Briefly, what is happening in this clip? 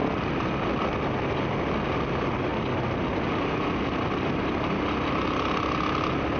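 Dual-sport motorcycles riding on a dirt road.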